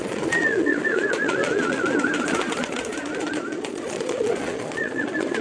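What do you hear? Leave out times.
A flock of domestic sport pigeons cooing, many at once, with scattered clicks.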